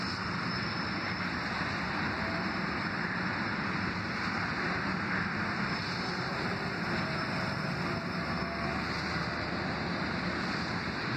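Steady rumble and hiss of a freight train of hopper cars rolling past, mixed with car tyres swishing on wet pavement as vehicles drive by.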